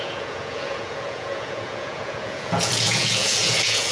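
Water running from a tap in a short spell of about two seconds, beginning near the end, over faint steady room noise.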